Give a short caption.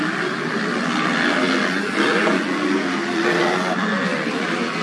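Engines of 250 cc motocross bikes racing on a dirt track, their pitch rising and falling over and over as the riders open and close the throttle through the corners and jumps.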